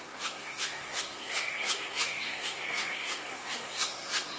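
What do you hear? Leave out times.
Black woodpecker nestlings begging inside the nest cavity.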